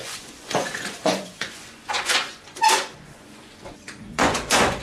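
A room door being handled: a string of short, irregular knocks and scrapes, with the loudest thump near the end as it shuts.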